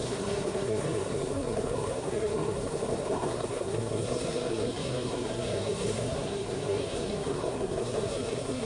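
Steady mechanical hum of an engine or motor running without change.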